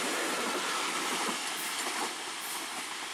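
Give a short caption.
Diesel-hauled passenger train passing close, its coaches' wheels clattering over the rail joints with a faint steady wheel squeal.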